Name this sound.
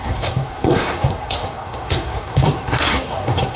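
K'nex pieces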